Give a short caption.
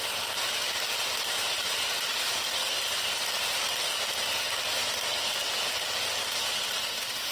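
HO scale model freight train rolling past close by.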